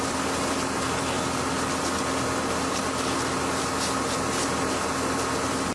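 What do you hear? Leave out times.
An engine running steadily with a constant drone, with faint scattered clicks over it.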